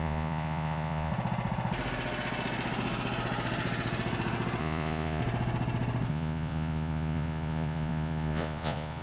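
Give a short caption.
Woodland Mills HM130MAX bandsaw mill's gas engine running steadily, with a few short knocks.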